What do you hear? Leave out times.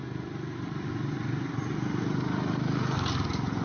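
A motor vehicle passing unseen.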